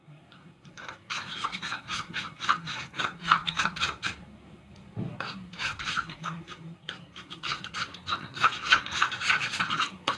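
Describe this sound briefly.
Metal spoon stirring white glue slime mixture in a ceramic bowl, scraping and clicking rapidly against the bowl. It goes in four long bouts with short pauses between them.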